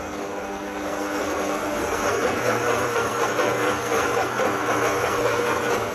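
Electric countertop blender running continuously, blending a thick green pesto; the motor gets a little louder about two seconds in and cuts off abruptly near the end.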